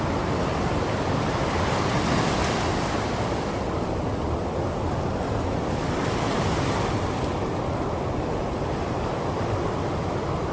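Ocean surf: a steady rush of waves on the shore, with two waves swelling and washing in about one and a half and five and a half seconds in.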